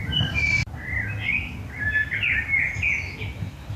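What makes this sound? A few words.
bird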